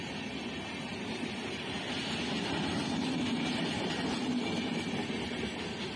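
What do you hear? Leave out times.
Indian Railways express train's passenger coaches passing close by at high speed: a loud, continuous rushing rumble of wheels on the rails that swells and eases a few times.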